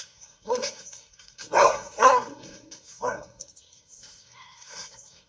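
Puppy barking: about four short barks, the loudest pair about one and a half seconds in, then fainter sounds.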